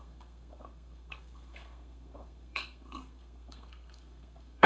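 Small clicks and rustles of people eating and handling takeout food and containers, with a sharper knock partway through and a loud sudden knock near the end, over a steady low hum.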